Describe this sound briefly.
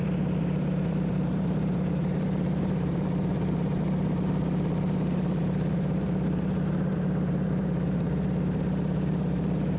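Floatplane's engine and propeller running at a steady pitch, heard from inside the cabin.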